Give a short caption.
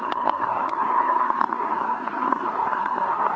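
Underwater ambience picked up by a submerged camera: a steady, muffled rushing hiss of water with scattered sharp clicks.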